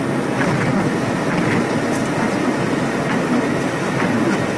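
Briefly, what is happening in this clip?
Steady low rumble of wind and rain heard from inside a car, with scattered sharp taps of drops striking the vehicle.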